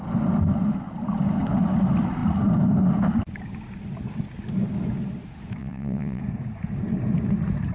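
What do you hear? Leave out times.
Muffled underwater noise from a submerged camera.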